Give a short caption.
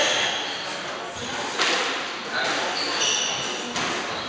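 Indistinct voices echoing in a squash hall, with a few separate thuds of a squash ball.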